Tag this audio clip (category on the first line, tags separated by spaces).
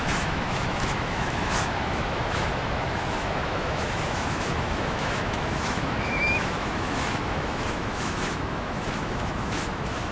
Soundscapes > Nature
beach climbing dunes kids waves